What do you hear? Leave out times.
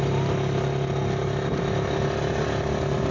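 Go-kart's small engine running steadily under way, its note rising and falling a little with speed.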